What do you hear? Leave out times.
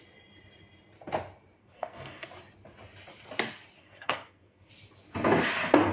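Plastic clicks and knocks as the casing of a Canon G3060 ink-tank printer is handled and its scanner unit lifted open.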